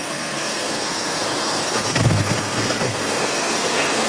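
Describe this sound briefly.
Dodge V8 engine idling with its doghouse cover off, heard from inside the van, under a steady whoosh from the air conditioner blowing on high; the engine is warming up to operating temperature.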